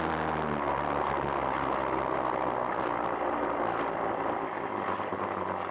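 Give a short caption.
Honda two-stroke shifter kart engine running at low revs off the throttle, its pitch sagging as the kart slows.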